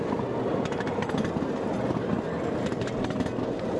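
Ride-on miniature train with a small diesel engine running along its track: a steady engine and wheel rumble, with irregular clicks of the wheels on the rails.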